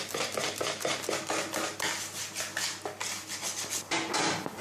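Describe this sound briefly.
Wire balloon whisk beating flour into an egg-and-milk batter in a plastic bowl.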